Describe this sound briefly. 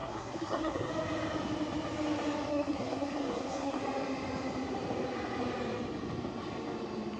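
SNCB AM08 Desiro electric multiple unit passing close by.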